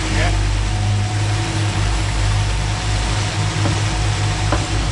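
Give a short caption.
Twin outboard motors running steadily with the boat under way, a constant low drone over the rush of water from the wake.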